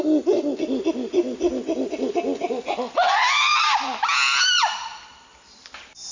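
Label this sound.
voice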